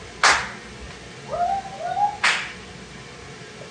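Two sharp smacks about two seconds apart, with short high-pitched cheering voice sounds between them.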